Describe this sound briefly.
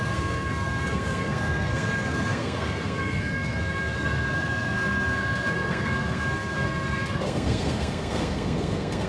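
Freight train rolling past at close range, a continuous rumble of wheels on rail.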